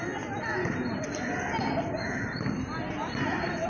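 Overlapping shouts of kabaddi players and onlookers during a raid, broken by sharp smacks about once a second.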